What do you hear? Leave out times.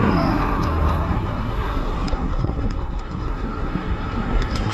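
Traffic noise and wind on the microphone while riding an e-bike.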